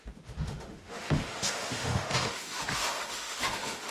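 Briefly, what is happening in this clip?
Stored household goods being handled and shifted.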